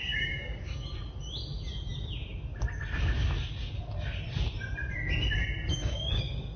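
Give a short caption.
Birds singing.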